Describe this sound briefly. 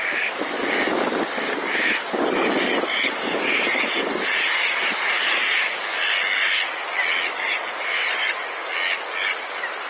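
Ducks calling.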